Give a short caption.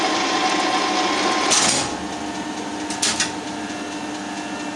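Weiler capstan lathe running slowly through a screwcutting trial pass.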